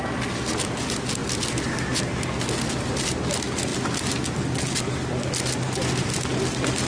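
AoShi WRM 6x6 speedcube being turned fast by hand: a quick, irregular run of plastic clicks and clacks as its layers are turned, over a steady low hum.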